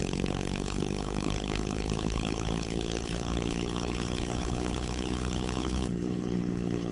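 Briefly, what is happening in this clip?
Honda Monkey 125's single-cylinder engine running under way, its note climbing slowly in pitch and dropping sharply several times.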